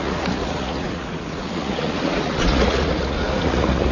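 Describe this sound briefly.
Sea surf washing against the rocks, with some wind on the microphone.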